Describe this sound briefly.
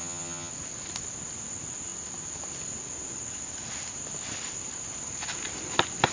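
Steady high-pitched insect drone.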